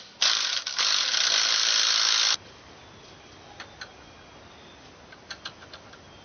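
Cordless impact driver turning the bolt at the end of a Kohler 14RESA generator's alternator rotor shaft: two short bursts, then a steady run of about two seconds that cuts off suddenly, followed by a few light clicks of the bolt being handled.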